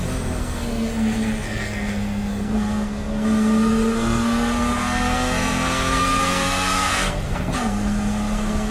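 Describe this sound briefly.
BMW E30 race car's inline-six running hard under racing load.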